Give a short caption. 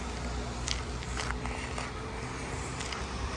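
Steady road traffic noise: a continuous low rumble with a few faint clicks.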